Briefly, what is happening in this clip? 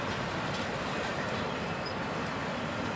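Freight train cars rolling past at speed: a steady rumble of steel wheels on the rails, with a few faint clicks scattered through.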